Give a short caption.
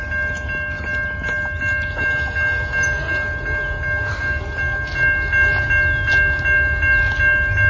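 Warning sounds of an approaching train in the distance: a steady, high ringing chord with a faint regular pulse, over a low rumble.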